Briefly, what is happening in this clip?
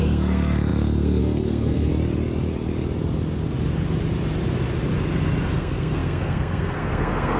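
Road traffic heard from a moving vehicle: steady engine and road noise.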